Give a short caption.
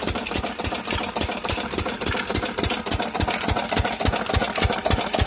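Old single-cylinder diesel pumping-set engine with heavy flywheels running steadily under load, its exhaust beating in a fast, even rhythm as it drives a belt-driven irrigation water pump.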